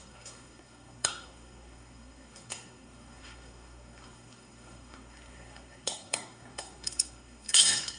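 Handling noises from gloved hands working a deer cape: a few scattered sharp clicks, then a quick cluster of clicks and scrapes near the end. The loudest is a brief rustling scrape. A low steady hum runs underneath.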